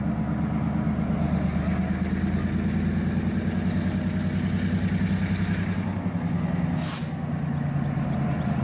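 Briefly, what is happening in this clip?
Diesel switcher locomotive engines running steadily.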